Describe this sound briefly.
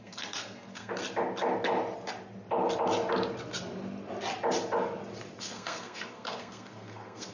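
Irregular scrapes and knocks of masonry hand work: mortar worked in a bowl.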